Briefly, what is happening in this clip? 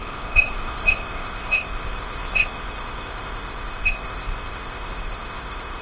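Blower fan of a BBQ Guru DigiQ DX2 temperature controller running with a steady hum.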